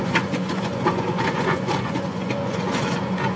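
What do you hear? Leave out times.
Hyundai 220LC crawler excavator's diesel engine running steadily under load as its bucket digs into a rocky earth bank, with frequent sharp knocks and clatter of rock and soil throughout.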